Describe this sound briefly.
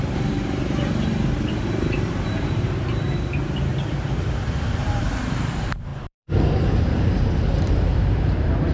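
Busy street ambience: a steady rumble of motorbike and road traffic with faint background voices.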